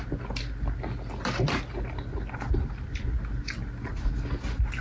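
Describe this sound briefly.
A person chewing a mouthful of grilled fish and jalapeño at close range: quiet, wet mouth clicks and lip smacks.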